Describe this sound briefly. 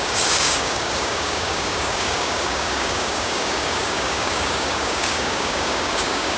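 Steady, even hiss of forest background noise.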